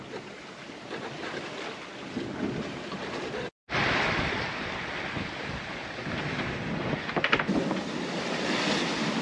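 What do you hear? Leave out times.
Wind buffeting the microphone over the rush of sea water and waves around a sailboat under way.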